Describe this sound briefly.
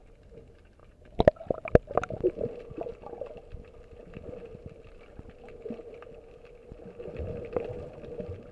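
Muffled underwater churning and gurgling of water around a submerged camera.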